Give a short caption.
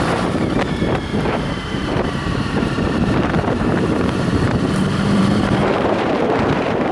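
Motorcycle engine running under way, its pitch rising and falling with the throttle, heavily masked by wind buffeting on the camera microphone.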